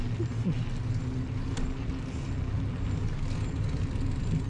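Steady low rumble of wind and tyre noise while riding a bicycle, with a low hum throughout and a light click about two seconds in.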